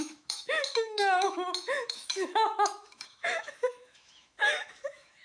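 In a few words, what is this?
laughter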